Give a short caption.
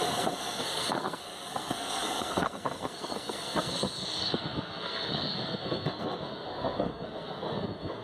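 Train running at speed, heard from inside the carriage: a steady rushing rumble of wheels on rail with many short, sharp clacks.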